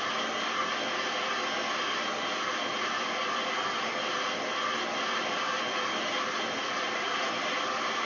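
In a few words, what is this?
hair dryer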